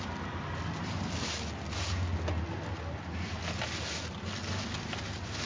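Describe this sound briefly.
Takoyaki sizzling in a hot griddle pan.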